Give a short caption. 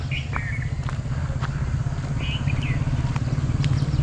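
Motorcycle engine running at low speed, a steady low pulsing rumble that grows a little louder, with a few short bird chirps over it.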